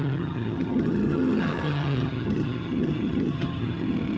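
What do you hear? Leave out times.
KTM 300 XC-W TPI two-stroke enduro engine being ridden hard, revving up and dropping back over and over.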